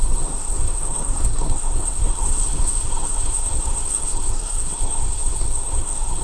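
Wind buffeting the microphone with a fluctuating low rumble, over a steady high-pitched insect chorus from the field.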